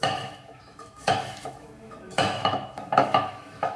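A hand tossing shredded raw vegetables in a stainless steel pot, five strokes about a second apart, each a rustle of cabbage and carrot strips with a light metallic ring from the pot.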